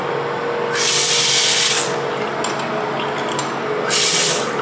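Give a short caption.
Bathroom sink faucet running water into the basin.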